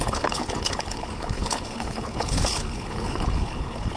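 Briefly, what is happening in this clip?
Mountain bike riding fast down a dirt singletrack: wind buffeting the microphone with a fluctuating low rumble, tyres rolling over dirt, and scattered clicks and rattles from the bike over the rough trail.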